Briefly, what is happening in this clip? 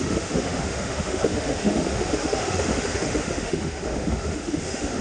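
Surf breaking and washing ashore, a steady roar of waves, with wind buffeting the microphone.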